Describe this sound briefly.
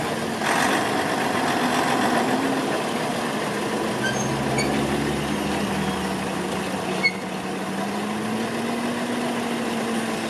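Heavy dump truck's diesel engine running, its pitch rising and falling as the revs change.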